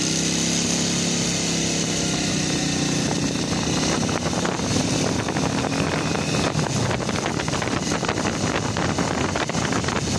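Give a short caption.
Motorcycle engine running under way, with wind rushing over the microphone.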